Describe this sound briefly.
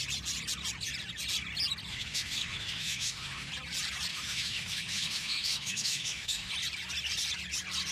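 A flock of budgerigars chattering, with many rapid chirps overlapping.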